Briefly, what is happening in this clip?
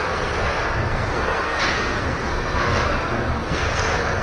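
Ice hockey game play in a rink: a steady rumble and scrape of play with several sharp knocks of sticks, puck or players against the boards.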